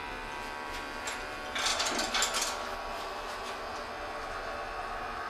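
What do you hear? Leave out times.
Kostrzewa Mini Bio pellet boiler running, a steady electric motor whir with a fixed hum.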